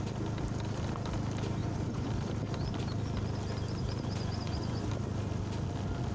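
Small motorcycle engine running steadily on a rough, bumpy dirt road, with frequent knocks and rattles from the jolting. Faint high chirps come and go in the middle.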